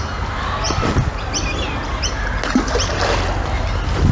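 A hand-thrown ball of groundbait landing in the lake with one sharp plop a little under three seconds in. A bird chirps again and again.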